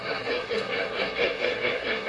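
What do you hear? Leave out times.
Sound system of a Lionel Legacy O gauge Central Pacific Jupiter 4-4-0: the steam whistle blows in a few blasts.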